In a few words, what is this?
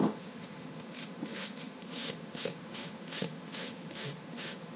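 nail file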